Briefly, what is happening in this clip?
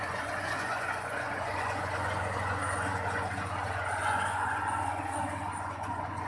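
Skyroad tracked rice combine harvester running steadily: a constant low engine hum under a broad, even machinery din.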